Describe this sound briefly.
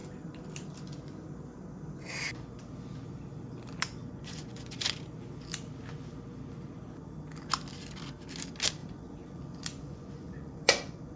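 Clicks of a spring-lever cookie scoop and soft knocks as dough is portioned onto a baking sheet.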